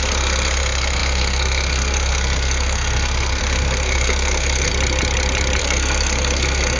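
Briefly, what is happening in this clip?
BMW N54 twin-turbo straight-six idling steadily with its top engine cover off, the high-pressure direct fuel injectors ticking rapidly and loudly. That injector noise is normal for this engine; it is usually muffled by the cover's sound-absorbing foam.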